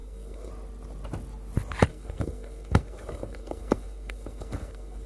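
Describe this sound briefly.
A steady hum with a scatter of sharp clicks and knocks, like something rubbing and tapping against the camera.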